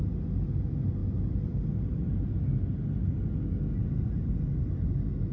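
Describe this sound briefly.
Cabin noise of a Boeing 737 on approach, heard from inside the cabin over the wing.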